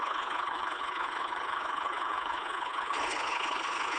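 Small electric motor of a handmade toy tractor running steadily with a gearbox whir; about three seconds in it turns brighter and harsher.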